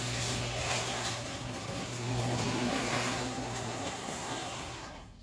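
Electric garage door opener running as an overhead sectional door rolls up its tracks: a steady motor hum with rattling roller noise, stopping suddenly about five seconds in as the door reaches fully open.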